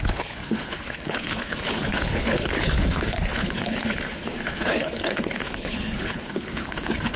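Specialized Rockhopper aluminium mountain bike riding down a dirt singletrack: tyres rolling over dirt, with a steady run of small clicks, knocks and rattles from the bike over the rough trail.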